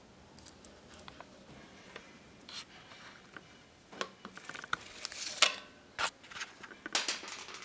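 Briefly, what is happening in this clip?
Handling noise.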